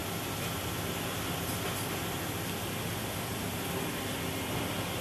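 Steady machine-shop noise: a constant low hum under an even hiss from running machinery and ventilation, with no distinct knocks or motor starts.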